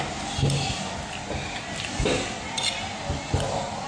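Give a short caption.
A metal spoon clinking and tapping on a ceramic plate of rice in a few scattered light clicks.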